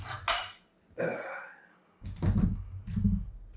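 A bolt-action rifle on a bipod being lifted and turned end for end on a wooden table: a scrape ending in a sharp click less than half a second in, then rustling, then low bumps and rubbing as it is set back down.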